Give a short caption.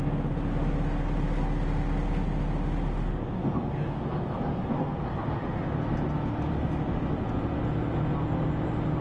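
JR Shikoku 2000 series diesel railcar heard from inside the passenger cabin while running: a steady underfloor diesel engine drone over the rumble of the wheels on the rail, with a faint high whine.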